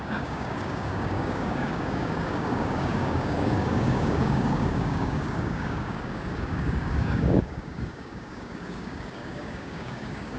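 Road traffic: a motor vehicle passing, its noise building to a peak about halfway through and then cutting off suddenly about three-quarters of the way in, leaving a lower steady background.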